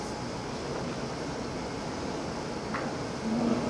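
Steady room noise of a quiet lecture room, a low even hiss with no speech. A faint click comes about three seconds in.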